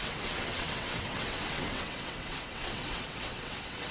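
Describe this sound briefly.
Portable electric chain saw running on a log.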